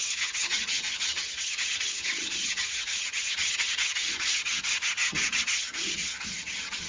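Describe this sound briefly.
Steel cleaver blade being sanded by hand.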